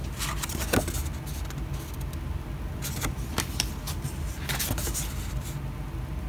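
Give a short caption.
Thin postcard-paper art cards being handled and slid over one another, in short, scattered, faint rustles and scrapes, with a few light knocks along the way.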